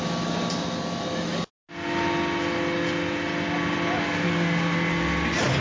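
Y81-4000 hydraulic briquetting press running while it compacts copper chips into briquettes: a steady hydraulic pump and motor drone with several steady hum tones. The sound cuts out briefly just under two seconds in and resumes with a different hum. A low thump and rattle come near the end.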